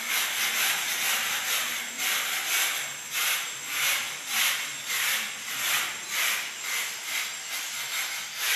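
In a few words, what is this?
broom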